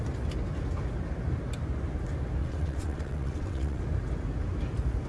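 Motorhome on the move: a steady low rumble of engine and road noise, with a few faint clicks.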